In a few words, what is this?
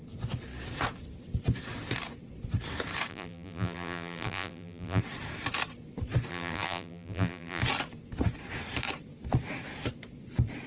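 kinetic sand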